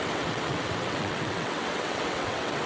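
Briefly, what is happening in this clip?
Waterfall pouring over rock into a plunge pool: a steady, even rush of falling water.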